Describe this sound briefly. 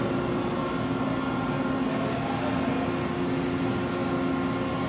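Steady hum of running industrial machinery, with several held tones over a low drone.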